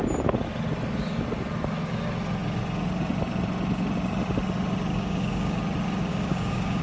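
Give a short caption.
Golf cart driving along a paved road: a steady motor hum with a few knocks along the way.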